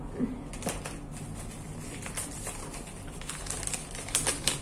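A paper shop receipt rustling and crinkling as it is unfolded and handled, in irregular short crackles that come more often in the second half.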